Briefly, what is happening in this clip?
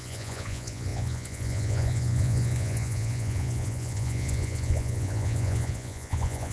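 Light rain falling on a river and sandy bank, a soft patter with small scattered drops, over a steady low hum.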